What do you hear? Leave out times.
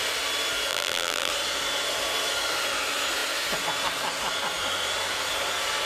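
Electric hand mixer running steadily with a high whine, its whisk beaters churning a thick, lumpy dough of boiled potatoes and quark that they fail to break up.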